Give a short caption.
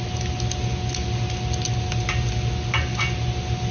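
Metal hand tools clicking and clinking against metal parts now and then, over a steady hum.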